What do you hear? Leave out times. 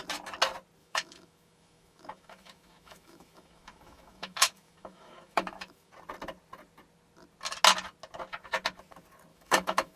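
Plywood parts being handled on a plywood workbench: irregular light taps and clicks as pieces are set down and stacked, with short scraping and rubbing as the curved arms are slid and fitted together.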